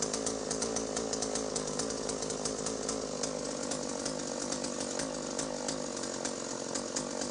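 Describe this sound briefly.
Vintage JoBu L6 56cc two-stroke chainsaw power head, without bar and chain, running at a steady speed.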